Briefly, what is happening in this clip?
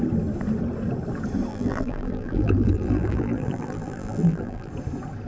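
Underwater sound of a scuba diver breathing through a regulator: a continuous low rumble of water noise, broken by repeated bursts of exhaled bubbles.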